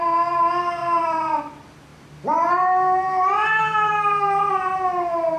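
Tabby village cat yowling at its own reflection in a mirror, taking it for a rival cat: one long drawn-out call ends about one and a half seconds in, and after a short pause a second long yowl rises a little and then slowly falls in pitch until near the end.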